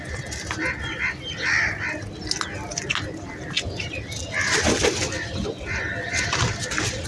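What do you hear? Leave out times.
House crows and common mynas feeding on grain scattered on concrete: sharp taps of beaks striking the concrete, with scattered short bird calls.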